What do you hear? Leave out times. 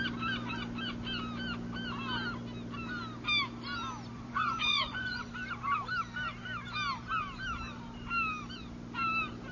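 A flock of birds calling.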